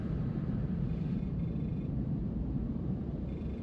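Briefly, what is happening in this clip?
Automatic car wash drying blowers running: a steady, loud rush of air over the truck, heard from inside the cab.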